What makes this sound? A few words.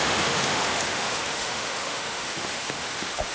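rain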